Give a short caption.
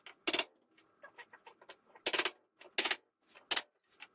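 Small hammer tapping a metal punch in the shelf-support holes of a wooden bookcase side panel.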